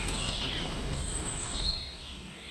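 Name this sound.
bird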